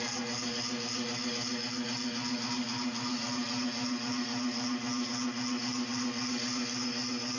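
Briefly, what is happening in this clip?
A motor running steadily, an even engine-like hum with a faint regular pulsing that does not change in pitch.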